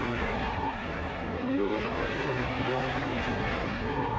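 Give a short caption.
Yamaha SXR 700 stand-up jet ski's three-cylinder two-stroke engine running loud, its revs rising and falling over and over.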